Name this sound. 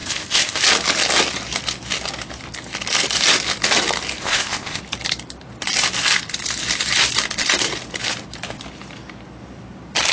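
card pack wrapper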